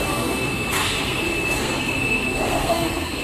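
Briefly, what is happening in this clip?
UV flatbed inkjet printer with Toshiba CE4 print heads printing.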